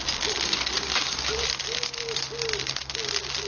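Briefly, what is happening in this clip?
Charcoal and newspaper burning in two chimney starters, a steady dense crackling and hissing like rain.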